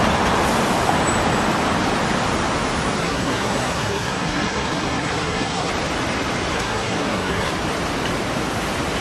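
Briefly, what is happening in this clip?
Steady traffic noise of a busy city street, with cars and taxis passing and no single sound standing out.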